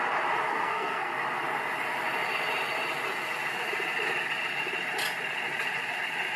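Railway level crossing warning alarm sounding steadily over a constant rush of noise, while the crossing is closed with the barriers down and the lights flashing.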